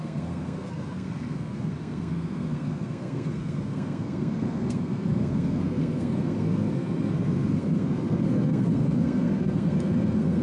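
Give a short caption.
Car engine and road noise heard from inside the cabin.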